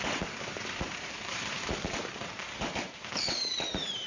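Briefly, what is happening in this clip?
Aerial fireworks going off close by: a rapid, continuous run of bangs and crackling.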